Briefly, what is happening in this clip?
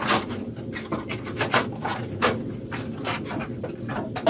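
Corrugated cardboard pieces being handled and slotted together: repeated rubbing and scraping of cardboard against cardboard, with sharp taps and knocks now and then.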